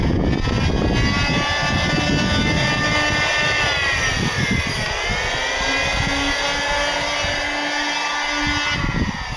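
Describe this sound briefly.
A corded handheld power tool runs against a wooden boat hull, its motor pitch dipping and rising as it bites into the wood.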